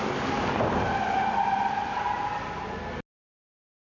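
Car engine revving as the car drives past, over a dense, steady rumble. A sustained engine tone rises out of it about a second in. All sound cuts off suddenly a little after three seconds.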